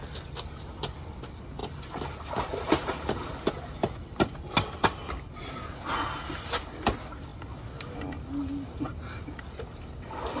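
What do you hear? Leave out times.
Burpees and push-ups on push-up handles on a concrete patio: scattered light knocks and taps of the handles and body movement.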